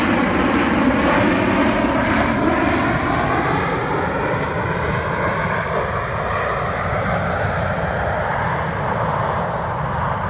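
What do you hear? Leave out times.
Harrier jump jet's Pegasus vectored-thrust turbofan running loud and steady as the jet comes in slowly and descends to a vertical landing, with a swirling, phasing tone that sweeps down and back up as it moves.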